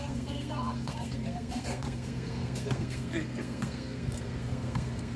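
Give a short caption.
A basketball bouncing on an outdoor hard court in repeated sharp thuds as players dribble and pass, with players' voices and shouts now and then, over a steady low hum.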